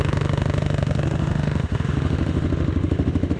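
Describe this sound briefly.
Shineray 250 STXE motorcycle's single-cylinder engine idling.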